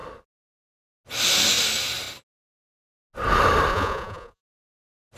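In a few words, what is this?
breathing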